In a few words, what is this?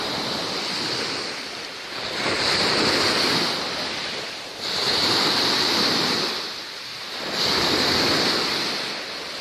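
sea waves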